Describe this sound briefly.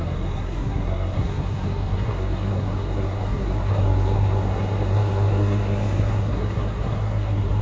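Motorcycle engine running on the move, with road and wind noise.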